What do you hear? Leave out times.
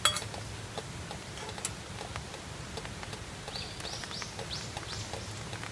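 Sparse light clinks and taps of metal utensils on stainless camp cookware.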